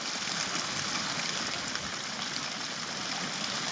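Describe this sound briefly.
Fountain water falling and splashing steadily into its basin, heard close up as an even rush.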